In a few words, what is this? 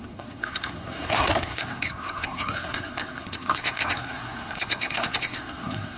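VCR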